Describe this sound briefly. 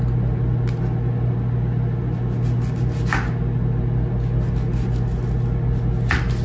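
Kitchen knife slicing through tomato and onion onto a bamboo cutting board, with a few sharp taps of the blade on the board.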